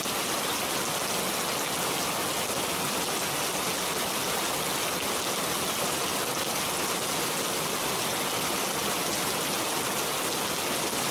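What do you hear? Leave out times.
Steady rain falling: an even hiss with faint tiny ticks of individual drops, unchanging throughout.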